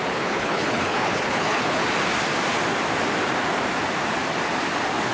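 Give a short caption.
Surf breaking and washing over a rocky shore.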